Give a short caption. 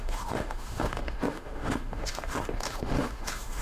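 Ice being crunched and chewed in the mouth, close to the microphone.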